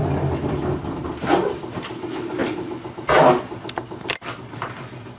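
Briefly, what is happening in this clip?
Knocks and taps of a plastic developing tray being handled in a steel darkroom sink.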